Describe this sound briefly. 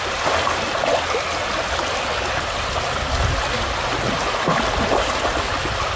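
Shallow, rocky river flowing steadily over stones, with a few faint splashes from a dog wading in the water.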